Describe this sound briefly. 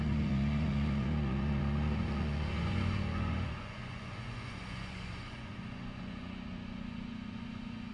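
ATV engine running as the quad is ridden through mud and water holes.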